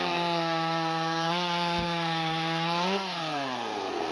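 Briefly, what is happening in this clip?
Stock Stihl MS 260 two-stroke chainsaw running at full throttle and cutting slices off a hardwood log.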